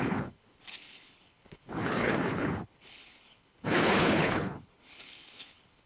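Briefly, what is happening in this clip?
A person breathing close to the microphone.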